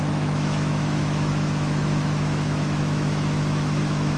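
Hot-air rework station handpiece running steadily, its fan humming with an even hiss of blown air, while solder under the SIM card connector is heated to melting.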